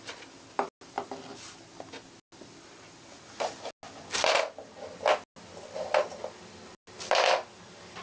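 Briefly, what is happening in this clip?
A hard dog biscuit knocking and scraping on a wooden floor as a hamster drags it along: a string of small clicks and clatters.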